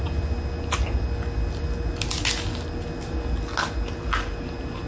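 A person chewing a mouthful of soft taco close to the microphone, with a handful of short, sharp wet mouth clicks and crunches over a faint steady hum.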